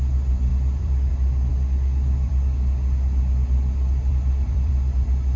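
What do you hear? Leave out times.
Steady low rumble of a truck driving, heard from inside the cab: engine and road noise.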